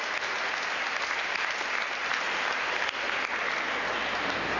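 An audience applauding: many hands clapping in a steady, dense patter that holds level throughout.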